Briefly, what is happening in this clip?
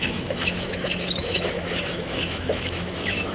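Ambience from a fishing boat on open water.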